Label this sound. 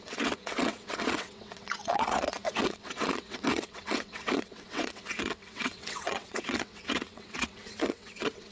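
ice chewing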